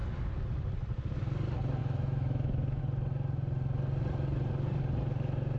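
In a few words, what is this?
vehicle engine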